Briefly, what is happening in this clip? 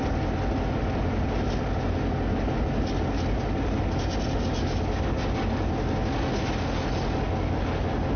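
Diesel locomotive running and rolling along the track, heard from inside its cab: a steady low engine rumble with a held whine over it and wheel noise from the rails.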